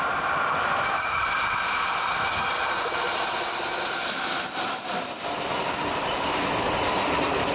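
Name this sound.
freight train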